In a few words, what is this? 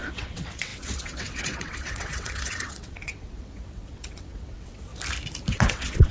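cat playing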